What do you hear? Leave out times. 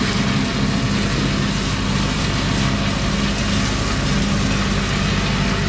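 Farm tractor's diesel engine and boom-arm brush mower running steadily as the mower cuts brush: an unbroken drone with a constant low hum.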